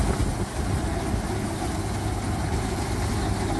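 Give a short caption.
Case 300 tractor engine running steadily while pulling a Case 75 pull-type combine, with the combine's harvesting machinery running as it takes in buckwheat. A strong, even low engine note sits under a dense mechanical rush.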